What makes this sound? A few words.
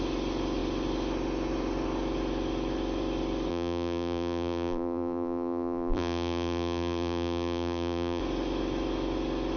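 vibrating pipe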